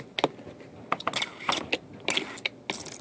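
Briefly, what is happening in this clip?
Handling noises at a washing machine as detergent and laundry are loaded: irregular clicks, knocks and clatter of plastic and the machine's panels.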